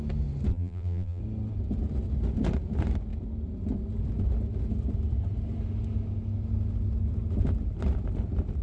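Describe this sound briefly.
Steady low drone of engine and road noise inside a moving car's cabin, with a few light knocks along the way.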